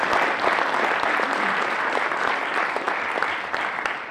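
Audience applauding, a dense mass of hand claps, easing off slightly near the end.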